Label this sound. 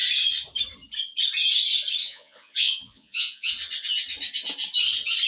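parakeet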